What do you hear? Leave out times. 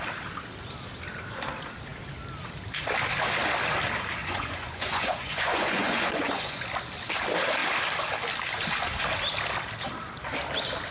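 Indian rhinoceros wading in a pool, water splashing and sloshing around its legs and head as it dips its face under.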